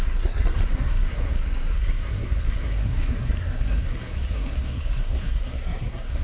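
Steady low rumble of a car's engine and road noise, heard from inside the moving car.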